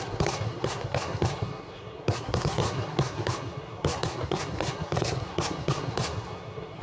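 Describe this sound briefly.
Daytime festa fireworks barrage (kaxxa tal-ħruġ).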